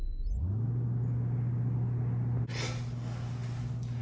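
A steady low hum, with a fainter overtone, that sets in about half a second in as a low rumble fades out; a faint hiss joins it a little past halfway.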